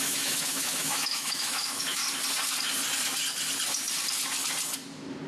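Compressed air hissing loudly from a blow gun, with light metallic clinks of parts and chips on the machine table; the air cuts off abruptly about five seconds in, leaving the low hum of the CNC mill.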